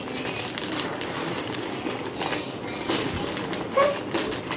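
Plastic packaging and tissue paper crinkling and rustling as a child's hands grab and pull at a wrapped pack of training pants, a run of small crackles. There is a brief high squeak about four seconds in.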